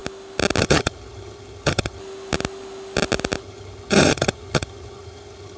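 A steady electrical hum from the microwave test bench equipment, with irregular clicks and short knocks as the slotted line's probe carriage is moved slowly by hand.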